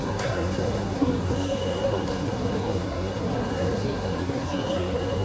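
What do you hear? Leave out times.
TIG welding arc burning with a steady hiss and low hum.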